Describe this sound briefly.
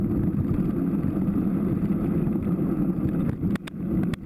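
Low, steady rumble of a mountain bike being ridden, picked up by a camera mounted on the bike: tyres rolling over tarmac, dirt and gravel with wind on the microphone, broken by a couple of short dropouts.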